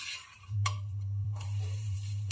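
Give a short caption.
Metal spatula scraping and pressing a paratha on a hot iron tawa, with oil sizzling, in scattered scrapes and clicks.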